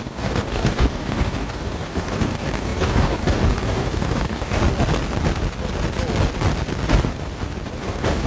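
Loud crackling and rumbling distortion with sharp pops, drowning out a man's voice: disrupted, corrupted recording audio.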